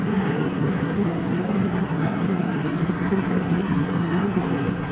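Westland Sea King search-and-rescue helicopter running on the ground close by, its twin turbine engines and rotors making a steady, loud noise that cuts off abruptly near the end.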